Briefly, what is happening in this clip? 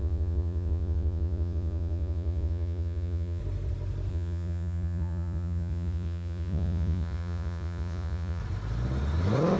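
Ford Shelby GT500's supercharged 5.2-litre V8, on its stock exhaust, idling steadily.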